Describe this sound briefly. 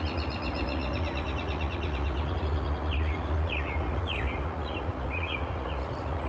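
Outdoor ambience.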